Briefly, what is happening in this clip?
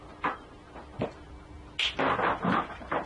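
Small clicks, taps and clinks of coax cable fittings and hand tools being handled on a workbench.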